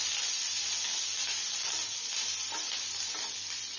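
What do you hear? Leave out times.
Chopped garlic, slit green chillies and curry leaves sizzling in hot oil in a small steel kadai as they are stirred with a wooden spatula for a tempering.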